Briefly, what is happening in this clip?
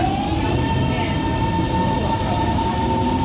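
GTO-VVVF traction inverter and motors of a Siemens-Adtranz Type A1 metro train whining as the train accelerates out of a station.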